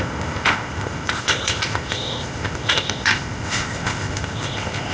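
LEGO Iron Man Hall of Armor plastic pieces clicking as hands handle the modules and pull them apart: a few sharp, irregularly spaced clicks of plastic on plastic.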